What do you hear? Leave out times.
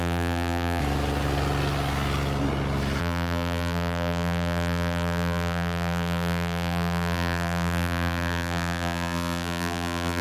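Sonalika DI 35 tractor's diesel engine running hard and steady under heavy load as it pulls a disc harrow through soft ploughed soil, pouring black smoke.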